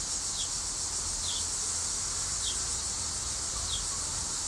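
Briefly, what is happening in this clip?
Steady high-pitched trilling of an insect chorus.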